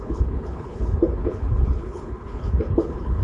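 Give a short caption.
Handwriting strokes: an irregular run of small scratching strokes and light taps.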